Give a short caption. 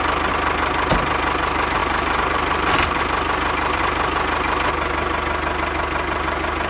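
Miniature model tractor running steadily with an engine-like mechanical drone, with a few faint clicks along the way.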